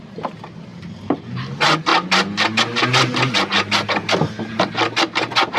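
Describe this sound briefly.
Hand plane shaving the edge of a plywood boat-hull panel in rapid, short, repeated strokes.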